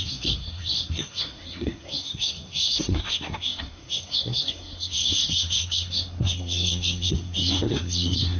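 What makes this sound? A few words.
finch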